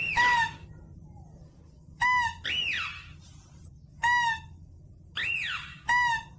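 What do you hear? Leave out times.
Mouse-deer (kancil) lure call repeating: pairs of short high-pitched calls, one sweeping up and back down.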